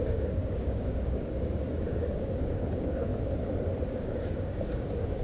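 Low, steady rumble of wind buffeting a body-worn camera's microphone.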